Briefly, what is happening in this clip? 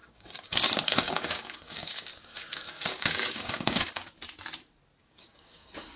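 Packaging wrap crinkling and tearing as it is pulled off a small cardboard box, in dense rustling spells.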